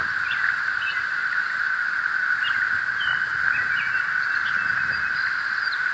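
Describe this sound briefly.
Outdoor ambience with a continuous high-pitched drone and scattered short bird chirps and calls throughout.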